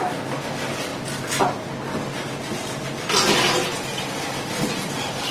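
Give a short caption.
Two short splashy rushes of water, as at a sushi counter's tap or hand-rinsing bowl, with a few light knocks between them over a low steady room hum.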